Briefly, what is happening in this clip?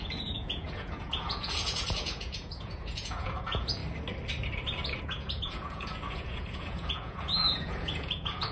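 Major goldfinches (European goldfinches) twittering and calling: scattered short chirps and quick sliding notes.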